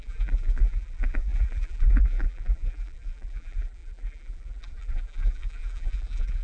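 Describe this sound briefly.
Bicycle riding over a rough dirt trail: a steady low rumble from tyres and frame, picked up through the bike-mounted camera, with sharp knocks and jolts as it hits bumps.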